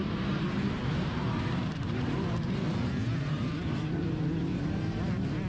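A pack of off-road dirt bike engines revving and accelerating together at a race start, several engine pitches rising and falling over one another.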